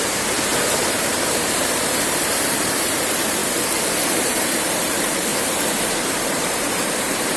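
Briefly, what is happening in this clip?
A river rushing over shallow rapids: a steady, even hiss of flowing water.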